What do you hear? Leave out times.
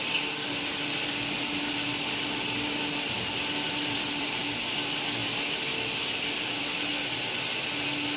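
A stretch film casting line running: a steady, even machine noise of motors, fans and turning rollers, with a hum that comes and goes.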